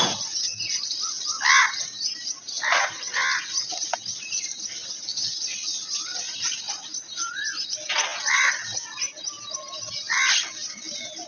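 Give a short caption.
Dry red dirt lumps crushed and crumbled by hand in a metal bowl: gritty crunches and falling powder.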